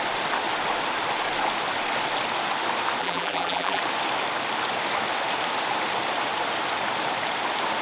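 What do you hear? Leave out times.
Small freestone mountain stream running, a steady, unbroken rush of water.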